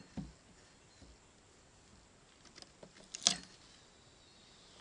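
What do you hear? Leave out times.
Scattered sharp knocks and light metallic clinks, some with a short ringing tail.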